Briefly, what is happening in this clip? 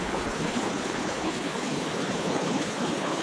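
Fast, swollen trout stream rushing over rocks in white-water rapids: a steady, loud rush of water.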